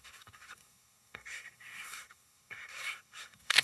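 Stylus writing on a tablet screen: several short scratchy strokes as a word is finished and a box is drawn, with a few sharp taps, the loudest just before the end.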